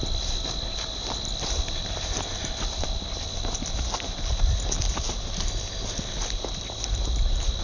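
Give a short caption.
A steady chorus of crickets chirping, heard as one continuous high-pitched trill.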